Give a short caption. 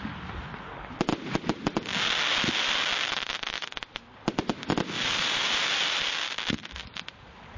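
Aerial fireworks going off: an irregular run of sharp bangs from launches and bursts.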